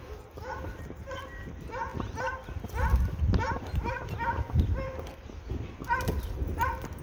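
Dogs barking in a steady run of short, yappy barks, two or three a second.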